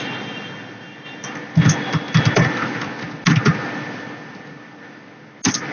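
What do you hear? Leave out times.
Computer keyboard keys tapped in irregular clicks, some single and some in quick little runs.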